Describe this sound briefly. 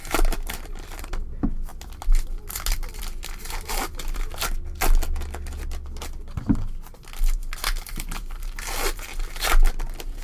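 Trading card pack wrappers being torn open and crinkled by hand, in many short bursts.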